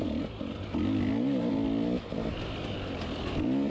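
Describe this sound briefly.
250-class motocross bike engine under race riding.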